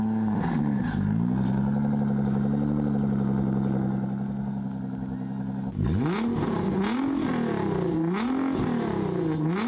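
Nissan GT-R's twin-turbo V6 free-revving through its exhaust while parked: a quick blip, then a rev held steady for about four seconds. It drops back about five and a half seconds in and is blipped three more times, rising and falling.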